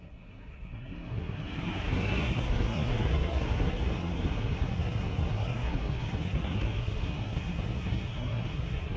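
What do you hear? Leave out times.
Airflow rushing over the onboard camera of a radio-controlled slope-soaring glider.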